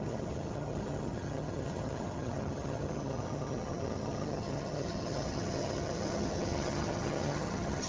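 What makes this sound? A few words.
car interior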